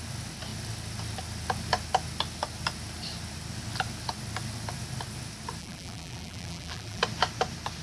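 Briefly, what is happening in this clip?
Irregular clicks of a knife point tapping on a wooden tabletop between spread fingers, heard through a phone's speaker, coming singly and in short quick runs over a steady low hum.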